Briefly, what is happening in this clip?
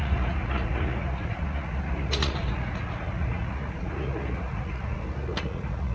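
Domestic pigeons cooing softly while feeding, over a steady low rumble and hiss.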